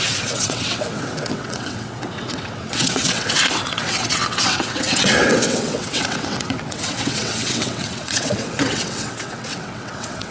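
Gloved hands working a rubber breather hose onto an oil catch can: scattered rustling, scraping and small knocks, loudest a little past halfway, with one sharp click late on.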